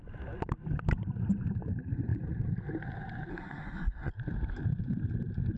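Sea water heard through a camera that has just gone under the surface: a few sharp splashing clicks as it goes under, then a constant muffled underwater rumble with a steady high hum.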